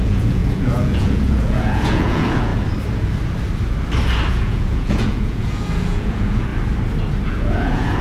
Calgary +15 5th Ave SW bridge
sound of the bridge on the +15 walkway Calgary
Alberta, Canada